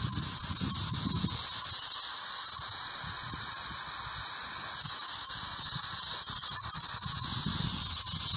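Ghost box radio app producing steady static hiss with a constant high whine on top, and faint choppy low fragments in the noise.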